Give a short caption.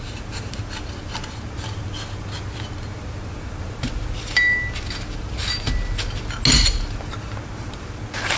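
Hands working on small parts during a repair.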